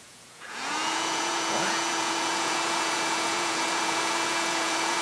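Dyson handheld vacuum cleaner switching on about half a second in, its motor spinning up quickly to a steady whine over a rush of air.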